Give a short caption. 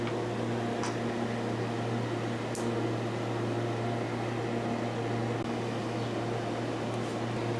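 Steady low machine hum in a workshop, with a few light clicks and taps as small metal motor parts are handled.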